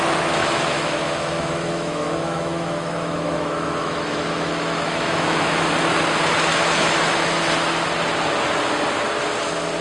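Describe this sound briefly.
Small waves breaking and washing up on a sandy beach.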